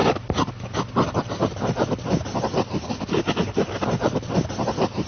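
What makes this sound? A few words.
scratching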